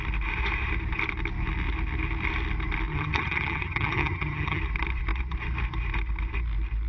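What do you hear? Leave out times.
ATV engine running steadily under riding load on a rough dirt trail, with occasional knocks and rattles as the machine goes over bumps.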